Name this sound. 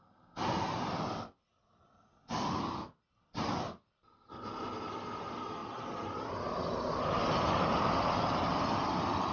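propane torch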